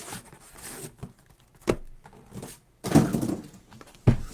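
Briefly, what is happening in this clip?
A cardboard shipping case being opened and emptied by hand: cardboard rustling, scraping and tearing.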